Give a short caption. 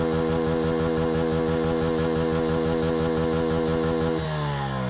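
Dirt bike's single-cylinder engine held at steady high revs in neutral with no load.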